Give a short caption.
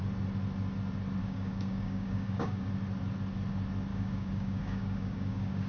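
A steady low hum from a running motor or electrical appliance.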